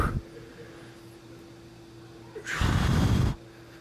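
A man breathing hard during an exercise hold: a short, forceful breath right at the start and a longer, noisy exhale about three seconds in.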